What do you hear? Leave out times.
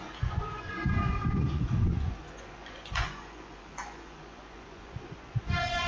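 Computer keyboard typing: scattered key clicks.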